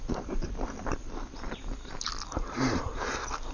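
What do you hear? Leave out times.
A person chewing a mouthful of rice and pickle close to the microphone.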